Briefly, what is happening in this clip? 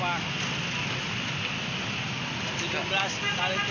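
Dense road traffic of buses and motorbikes running steadily.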